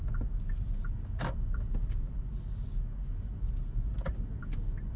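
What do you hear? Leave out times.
Hyundai Kona Hybrid driving: a steady low rumble of tyres and road.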